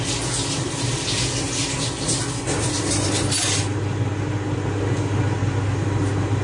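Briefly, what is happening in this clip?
Curry liquid in a lidded stainless-steel pot hissing and crackling as it comes up to the boil.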